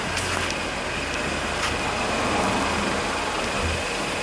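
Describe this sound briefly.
Steady low hum of a Mercedes C180's engine idling, with a few faint clicks.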